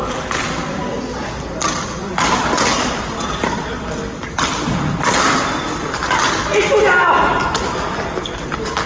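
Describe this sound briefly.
Badminton rackets striking a shuttlecock during doubles rallies: sharp, irregular hits.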